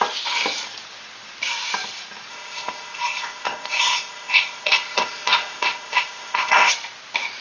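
Sliced endive being moved by hand from one bowl into a glass bowl: irregular rustling and scraping with light knocks of dish against glass. The loudest knock comes about six and a half seconds in.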